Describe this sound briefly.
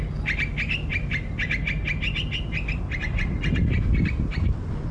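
Birds in a tree canopy chirping rapidly and continuously in many quick high notes.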